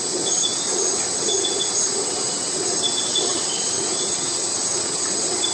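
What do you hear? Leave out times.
Insect chorus.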